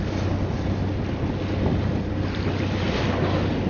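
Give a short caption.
Boat under way at sea: a steady low engine drone under rushing water along the hull and wind on the microphone.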